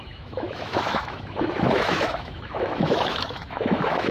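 Footsteps wading through shallow floodwater and wet grass, a splashing swish with each stride about once a second.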